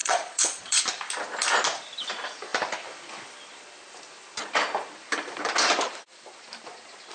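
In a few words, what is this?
horse handling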